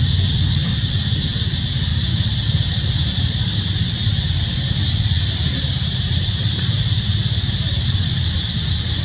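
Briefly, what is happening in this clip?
Steady high-pitched drone of insects in the forest, unchanging throughout, over a low rumble of wind.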